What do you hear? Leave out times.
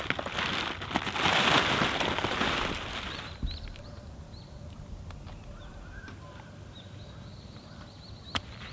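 Thin plastic film covering napa cabbages crinkling and rustling as it is lifted and pulled back by hand, in repeated bursts.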